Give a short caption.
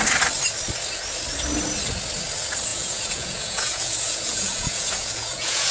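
Stick (arc) welding on a galvanized steel tube frame.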